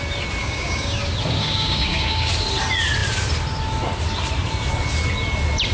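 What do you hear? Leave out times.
Chickens clucking and small birds chirping over a steady low hum.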